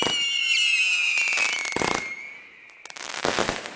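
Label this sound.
firework battery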